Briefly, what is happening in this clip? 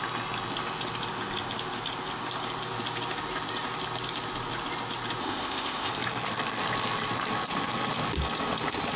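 Oats and water heating in a steel pan on an induction cooktop: a steady hum with irregular small ticks and pops as the mixture comes up to a simmer.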